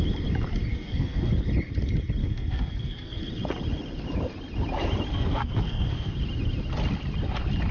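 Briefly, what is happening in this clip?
Wind buffeting the microphone aboard a boat at sea, a steady low rumble.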